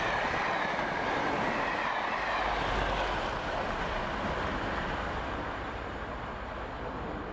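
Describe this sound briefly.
British Rail Class 37 diesel locomotives, English Electric V12-engined, pass at speed hauling a test train.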